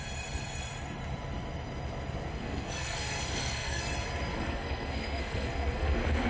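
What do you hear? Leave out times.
Loram ballast train rounding a curve, its wheels squealing steadily at several high pitches as they grind through the curve, growing louder as it approaches.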